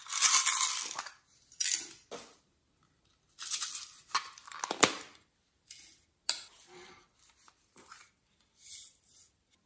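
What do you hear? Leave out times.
Small plastic storage containers being opened, with lids and latches clicking, and sequins, glitter and clay bits shaken out and rattling onto slime in a glass dish. The clicks and rattles come in irregular short bursts with brief pauses between them.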